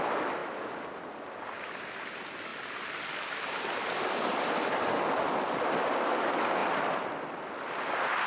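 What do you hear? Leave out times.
Small sea waves breaking and washing up a pebble beach.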